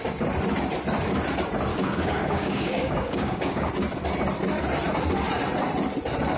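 Machinery running with a steady, rapid rhythmic clatter.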